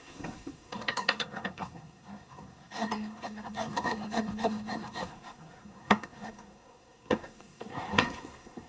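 Small metal parts being worked by hand: a brass burner jet being threaded back into a propane cooktop's gas fitting, with scraping and rubbing and clusters of small clicks as a wrench is fitted to the fitting, including two sharp single clicks a little past the middle.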